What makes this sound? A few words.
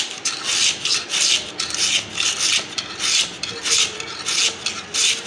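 knife sharpening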